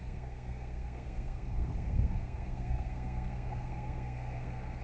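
Heavy lorry's diesel engine running steadily as the lorry comes slowly closer along the lane.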